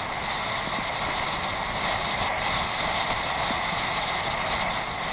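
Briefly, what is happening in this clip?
Bicycle ridden over rough unpaved ground: a steady rushing noise of tyres and rattling bike parts, gradually getting louder.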